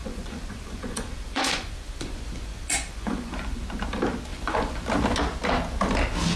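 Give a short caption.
Scattered clicks and knocks of plastic tiller panels, screws and hand tools being handled as a mobility scooter's tiller is taken apart.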